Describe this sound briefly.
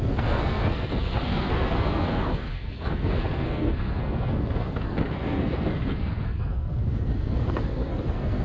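Wind buffeting a GoPro Hero7 Black's microphone at riding speed, over the steady scrape of a snowboard carving across packed snow.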